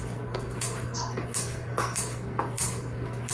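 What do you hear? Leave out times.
Kitchen scissors snipping food in a small bowl: about a dozen sharp, irregular clicks as the blades close.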